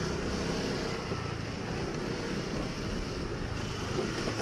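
Motorcycle engine running steadily at low speed, a continuous even hum.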